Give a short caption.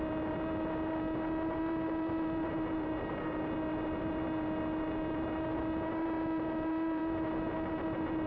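Electric motor and propeller of an AR Wing 900 FPV flying wing, heard through its onboard camera.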